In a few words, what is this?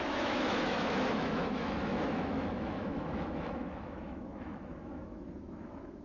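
airplane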